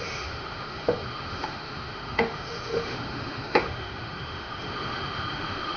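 Wooden spatula stirring in a granite-coated nonstick frying pan, knocking against the pan about five times between a half and three and a half seconds in, over a steady faint hiss.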